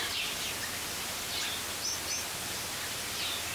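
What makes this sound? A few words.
bird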